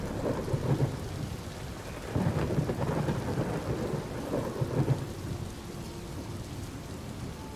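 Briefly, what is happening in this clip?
Thunderstorm.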